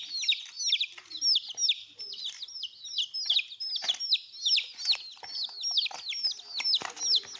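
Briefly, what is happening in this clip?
Young domestic chicks peeping continuously.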